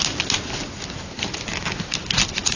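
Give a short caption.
Palm leaf strips crinkling and rustling as fingers pull them into a simple knot, with many small, irregular crackles and clicks.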